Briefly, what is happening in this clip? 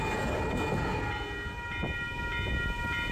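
A train passing close by.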